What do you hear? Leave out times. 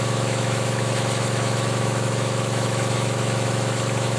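Small engine-driven water pump running at a steady speed, forcing water down the drill pipe of a hand-turned bored well.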